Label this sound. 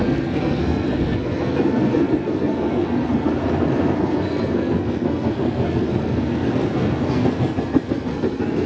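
freight train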